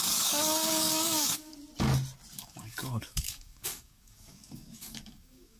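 Aerosol cold spray hissing steadily onto an infected finger to numb it before lancing, cutting off suddenly about one and a half seconds in, with a short held hum from a voice over it. Then comes a sharp knock, the loudest sound, followed by a few light clicks of handling.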